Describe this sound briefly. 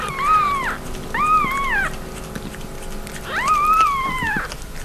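Newborn kittens mewing.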